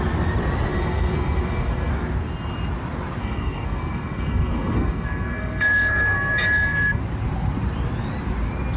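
LYNX Blue Line light-rail train pulling slowly into the station, its electric drive whining faintly, with three short high beeps and then, about five and a half seconds in, a loud warning tone held for just over a second.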